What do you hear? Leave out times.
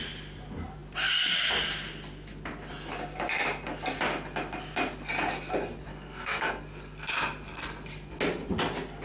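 Goffin's cockatoo biting and working at a piece of board with its beak: a run of sharp clicks, taps and cracks.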